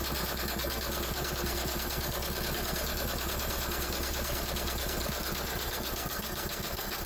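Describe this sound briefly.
Honda single-cylinder petrol engine running on HHO gas.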